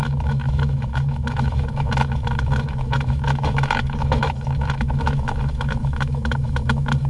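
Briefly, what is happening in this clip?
DG505MB motorglider's pylon-mounted engine and propeller running steadily.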